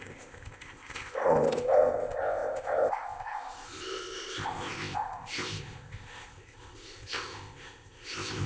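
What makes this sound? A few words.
cordless drill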